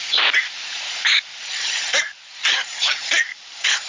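A person doing the anti-G straining manoeuvre under a sustained pull of about seven G: short, forceful grunting breaths, roughly two a second, heard over an oxygen-mask intercom with a steady hiss behind them.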